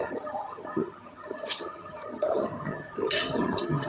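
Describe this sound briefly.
Scattered small clicks and taps from glass and plastic labware being handled: a vial, cap and dropper bottle picked up, set down and opened on a stone countertop.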